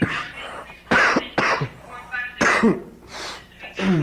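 A man coughing repeatedly into a tissue, about five harsh coughs spread over a few seconds, some voiced. It is portrayed as the persistent cough of a patient with active tuberculosis.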